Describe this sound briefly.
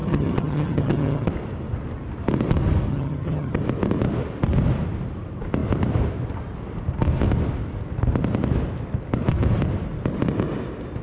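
Aerial fireworks display: shells bursting in a dense, unbroken barrage of loud bangs that overlap one another, with crackling between them.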